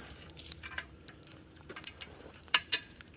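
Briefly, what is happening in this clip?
Metal clinking and jingling from a campfire cooking tripod's chain as the hanging grate is lowered and let out link by link.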